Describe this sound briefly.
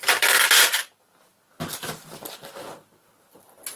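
Bangles and other jewelry clinking against each other and the metal tin as a hand arranges them, in irregular bursts of handling noise.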